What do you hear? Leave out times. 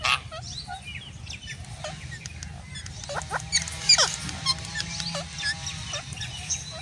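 Parakeets, Alexandrine and ring-necked, calling.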